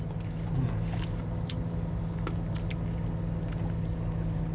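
Steady low hum of a car running, heard inside the cabin, with a few faint short clicks from a metal spoon.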